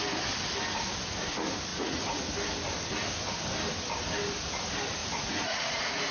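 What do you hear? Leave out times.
USATC S160 2-8-0 steam locomotive running slowly tender-first past the platform.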